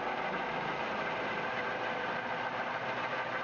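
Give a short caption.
Eurocopter EC135 trauma helicopter's twin turbines whining and its rotor turning at speed on the ground.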